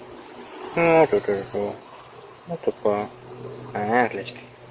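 A steady, high-pitched chorus of insects, with a voice sounding briefly a few times over it.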